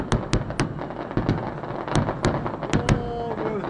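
Fireworks finale: aerial shells bursting in quick succession, about ten sharp bangs in four seconds at irregular spacing.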